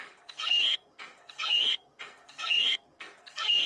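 The same short, shrill scream played four times in a row, about once a second, identical each time: an edited loop. Each scream rises to a high squeal at its end.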